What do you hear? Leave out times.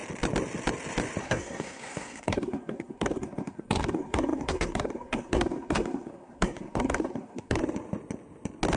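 A 1.2-inch, 100-shot fireworks cake firing in rapid succession.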